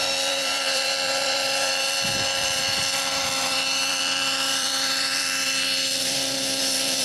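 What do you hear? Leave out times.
Align T-Rex 600LE radio-controlled model helicopter in flight: a loud, steady whine from its rotor and drive.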